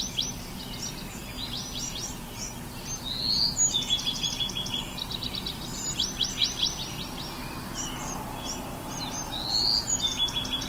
Soundscapes > Nature
Early morning birds singing peacefully before the sun comes up! Sound was recorded on a iPhone14 pro max with a TX wireless mic.